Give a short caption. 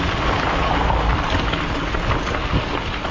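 Wind buffeting a GoPro action camera's microphone during a bike ride, a loud rushing noise, with scattered small clicks and rattles through it.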